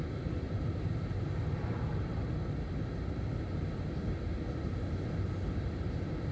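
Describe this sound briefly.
Steady, continuous rumble of a moving vehicle, with most of the noise low down and no breaks or changes.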